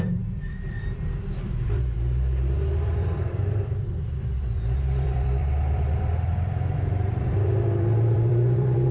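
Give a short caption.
Ford 7.3 Powerstroke turbo-diesel V8 pulling a loaded trailer, heard from the trailer with road noise.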